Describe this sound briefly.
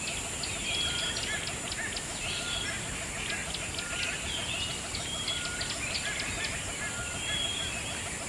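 Birds calling and chirping continuously.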